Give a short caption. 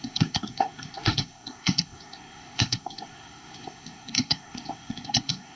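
Computer mouse clicks and keyboard space-bar taps, repeating at a steady pace as the TABSURF command is run over and over.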